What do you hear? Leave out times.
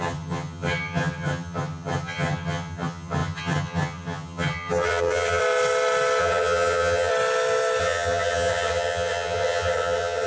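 Steam locomotive No. 12, a 1917 Baldwin 4-6-0, working hard under load with quick, even exhaust chuffs.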